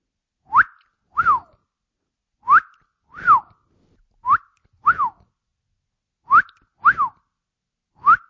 Sound effects > Human sounds and actions
Catcalling whistle - SM57
Don't do this to people. Recorded with a SM57 and A2WS windcover, using a Tascam FR-AV2. Recorded indoors, in my bedroom which has way more reverb than id like... Date : 2025 05 26 I'm a mid 20s male if that's of any relevance.
male, Shure, cat-call, Sm57, whistling, cat-calling, Indoor, 20s, FR-AV2, A2WS-Windcover, whistle, 2025, Tascam